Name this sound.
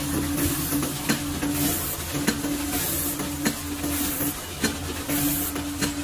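stamping press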